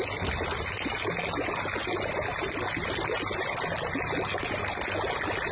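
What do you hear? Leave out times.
Several thin water jets arcing into a shallow brick-lined garden water channel, splashing steadily into the standing water.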